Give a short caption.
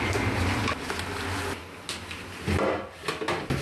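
Plastic kitchen containers, a salad spinner and a clear herb-keeper box with a perforated insert, handled with rubber gloves: continual clattering, knocking and rubbing of plastic, with a few brief pauses.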